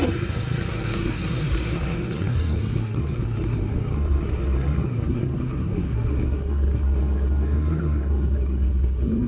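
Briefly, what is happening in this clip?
Yamaha Aerox 155 scooter's single-cylinder four-stroke engine running while riding, its note shifting as the throttle opens and closes.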